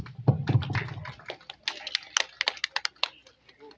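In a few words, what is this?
clicks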